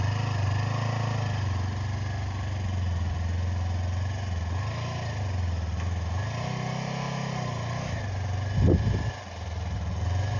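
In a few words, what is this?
motorcycle engine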